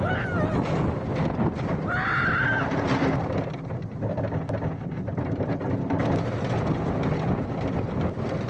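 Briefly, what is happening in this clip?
Roller coaster ride on a wooden coaster: the train running loudly along the track with constant rushing noise, and a woman giving short screams.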